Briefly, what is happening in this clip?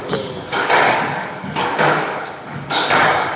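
Squash rally.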